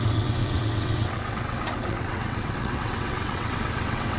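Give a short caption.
Cat 323 Next Gen excavator's C7.1 diesel engine idling steadily.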